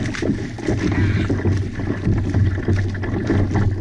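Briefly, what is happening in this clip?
Water rushing and splashing along the hull of a Hobie Outback pedal-drive kayak under way, with wind on the microphone, an uneven noise that swells and dips continually.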